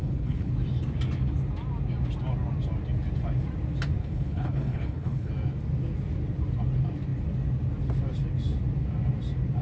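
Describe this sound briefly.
Steady low rumble of a moving vehicle heard from inside, with scattered light clicks and rattles and indistinct voices in the background.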